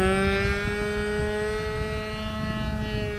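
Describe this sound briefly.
Evolution .36 two-stroke glow engine of a radio-controlled model plane, turning an 11x4 propeller in flight: a steady high-pitched buzz. Its pitch rises slightly.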